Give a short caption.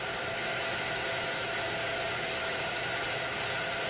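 K-40 CO2 laser cutter running an engraving job on a turning cup: a loud, steady blower-like whir with several steady tones over it.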